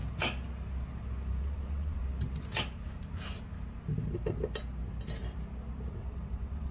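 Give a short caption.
Kitchen knife cutting peeled potatoes into chunks on a wooden chopping board.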